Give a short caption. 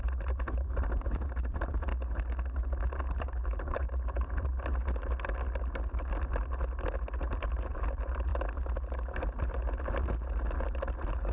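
Wind buffeting the microphone over the steady rattle and rumble of a dog-pulled rig's wheels rolling over a rough dirt forest track, loud and unbroken throughout.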